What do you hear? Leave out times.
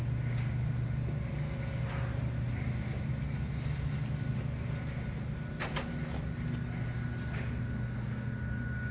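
A steady low mechanical hum that swells and eases.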